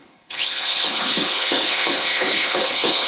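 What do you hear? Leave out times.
A few scattered taps and knocks.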